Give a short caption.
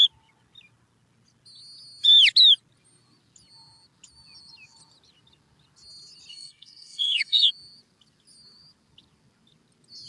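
Skylarks at the nest.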